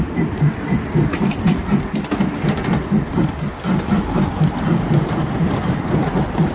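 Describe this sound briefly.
Miniature ride-on train running along its track, heard from aboard: a steady, quick rhythmic clatter of wheels and running gear.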